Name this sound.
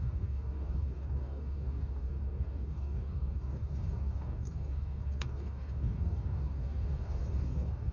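vehicle interior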